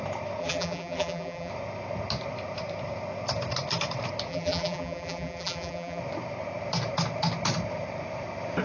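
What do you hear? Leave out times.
Typing on a computer keyboard: irregular, faint key clicks.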